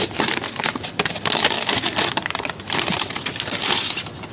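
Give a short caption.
Blunt, not-yet-sharpened grafting knife dragged and pressed through thin paper in repeated rasping strokes, the paper rustling and tearing rather than being cleanly sliced, the sign of a dull edge.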